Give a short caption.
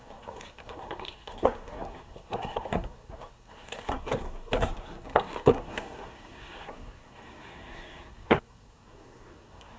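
Plastic parts of a mini-split indoor unit being handled and pressed into place as the fan's bearing holder is fitted: scrapes, rustles and a run of short plastic clicks.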